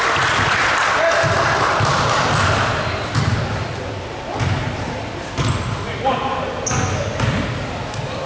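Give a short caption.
Basketball bouncing on a hardwood gym floor during play, with many voices of players and spectators echoing in the hall.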